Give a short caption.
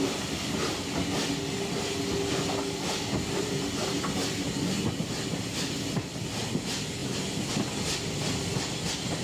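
Heritage passenger train running along the line, heard from a carriage window: a steady rolling rumble with wheels clicking over rail joints and pointwork.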